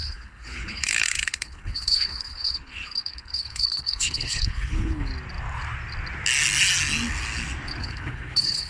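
Fishing reel's ratchet clicking in short bursts, three times, over a steady low rumble of wind on the microphone.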